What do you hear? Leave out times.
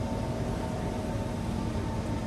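Inside an East-West Line MRT train running between stations.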